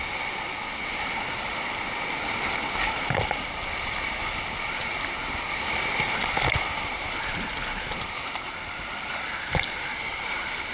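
Rushing whitewater of a water-park rapids river heard from an inner tube riding it, with sharp knocks about 3.5, 6.5 and 9.5 seconds in and a smaller one near the end.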